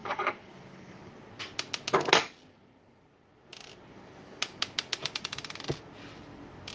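Small metal parts of a dismantled Kral Puncher Jumbo fill probe clicking and clattering on a wooden desk as they are handled and set out: a few clicks, a louder clatter a little over one and a half seconds in, then a quick run of quickening clicks and a single knock.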